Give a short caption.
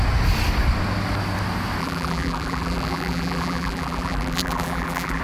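Outdoor city ambience: a steady low rumble of road traffic.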